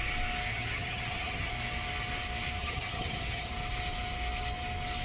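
Water supply pump motor running with a steady hum and hiss, cutting off suddenly near the end as the supply is switched off.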